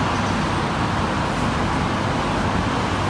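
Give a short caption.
Steady outdoor city background noise, an even rumble like road traffic, with no distinct events.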